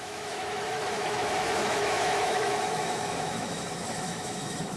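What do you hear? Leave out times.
Starship SN15's Raptor rocket engines firing during the landing burn.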